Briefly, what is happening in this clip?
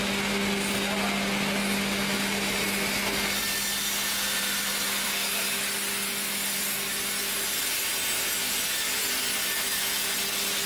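Sawmill log line running: electric motors hum steadily under the continuous noise of a debarker scoring blade and saw cutting into a log's bark.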